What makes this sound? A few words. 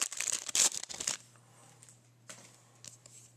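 card pack wrapper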